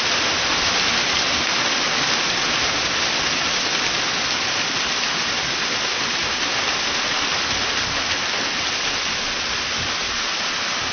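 Waterfall and its stream rushing steadily, a loud even roar of falling and running water; it cuts off suddenly just before the end.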